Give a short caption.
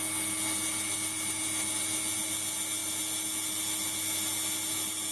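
A tool-post grinder on a lathe, its spindle driven by a 775 DC hobby motor, grinding induction-hardened steel: a steady whine of several held tones over a grinding hiss.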